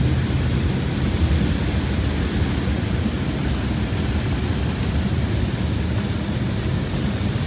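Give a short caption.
Detroit Diesel 8V92TA two-stroke turbocharged V8 of a Wanderlodge bus running under way with four new pistons and liners, heard from inside the cab along with road and wind rumble.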